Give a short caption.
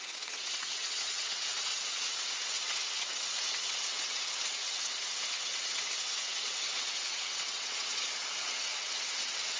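T-bone steak and gravy sizzling in a hot cast-iron sizzle plate: a steady crackling hiss.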